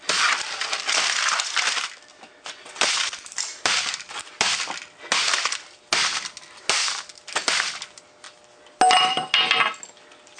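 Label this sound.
hammer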